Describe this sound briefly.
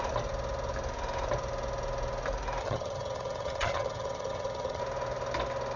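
Sony MDS-JE320 MiniDisc deck's Mitsumi sled motor running as a faint steady hum, with a few light clicks from the disc loading and front panel. The motor runs as soon as the deck is powered, when it shouldn't: this is the deck's drive fault.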